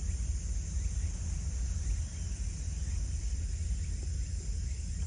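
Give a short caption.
Steady low rumble of wind buffeting the microphone.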